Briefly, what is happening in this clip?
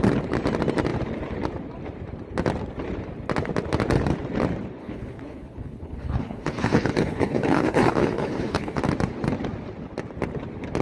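Aerial fireworks display: a continuous barrage of shell bursts with rapid overlapping bangs and crackling.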